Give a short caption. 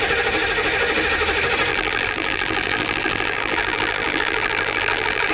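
HMMWV diesel engine being cranked by its starter, turning over steadily and rhythmically without catching.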